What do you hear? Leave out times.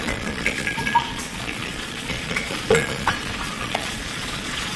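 Oil sizzling steadily in a frying pan, with a few sharp knocks of utensils against cookware.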